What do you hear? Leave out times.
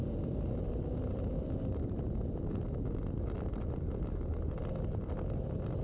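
Dirt-track race car's V8 engine running hard at full volume, its pitch rising and falling again and again as the throttle opens and closes through the laps.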